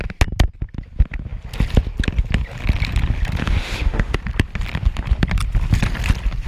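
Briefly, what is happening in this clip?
A GoPro camera riding a zucchini packing line.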